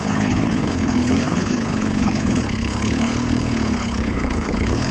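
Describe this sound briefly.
Enduro dirt bike engine running under load, revving up and down as the throttle is worked.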